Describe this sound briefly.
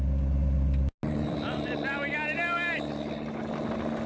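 Car engine running and road noise heard from inside the cabin while driving.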